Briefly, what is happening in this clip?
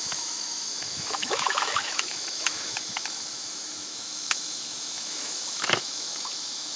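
A hooked carp splashing at the water's surface in irregular bursts while it is played on the line.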